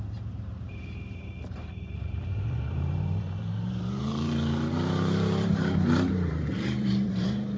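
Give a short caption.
Engines of off-road 4x4 SUVs revving as they climb a rough dirt trail, the revs rising and falling again and again.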